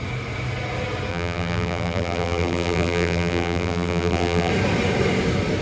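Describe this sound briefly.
Queensland Rail electric suburban train running alongside a station platform, its wheels rumbling on the rails, getting steadily louder as the carriages come close.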